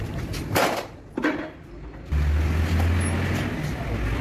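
Two short knocks about a second in, then a steady low engine hum that starts abruptly about two seconds in and becomes the loudest sound.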